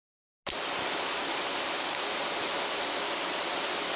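Steady, even hiss of the interior of a Tokyo Metro 05 series train car. It comes in with a click after a brief dropout at the start.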